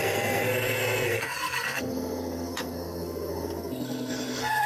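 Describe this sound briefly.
RC engine sound module playing a simulated engine through its small speaker: running at raised revs.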